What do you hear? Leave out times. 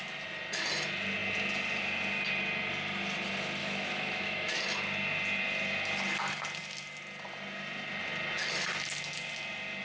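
Twin-shaft shredder running with a steady hum from its motor and gearbox, its steel cutter blades crunching cigarette packs and cigarettes.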